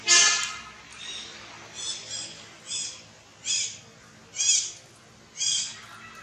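Baby long-tailed macaque calling: one loud, high cry just after the start, then a run of shorter high squeaks about once a second.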